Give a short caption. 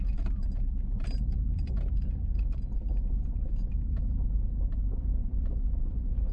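Cabin noise of a 2006 Nissan Armada driving on a rough gravel forest track. A steady low rumble of engine and tyres runs under frequent light rattles and clicks as the truck jolts over the bumps.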